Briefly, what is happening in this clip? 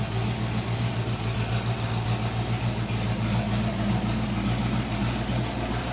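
1966 Mustang's 289 HiPo V8 with a Holley four-barrel carburetor idling steadily at operating temperature. The ignition coil is fed 12 volts straight from the battery, bypassing the ignition switch, and the engine keeps running without the stalling and backfiring it had when hot, which points to low voltage from the ignition switch as the fault.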